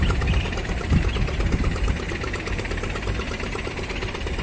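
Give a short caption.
Wind buffeting the microphone on an open hilltop: a low, uneven rumble that swells and eases in gusts.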